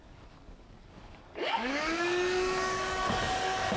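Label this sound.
handheld vacuum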